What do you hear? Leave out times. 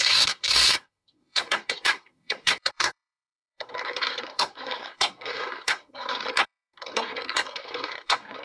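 Small magnetic balls clicking as they snap together, with single sharp clicks between stretches of dense rattling as they are handled.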